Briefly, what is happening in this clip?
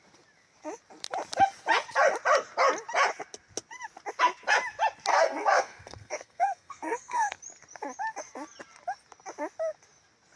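Young nursing puppies yelping and squealing in many short, rising-and-falling calls that overlap one another.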